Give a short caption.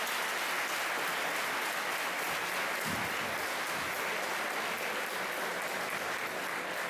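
A large audience applauding: dense, steady clapping from hundreds of people.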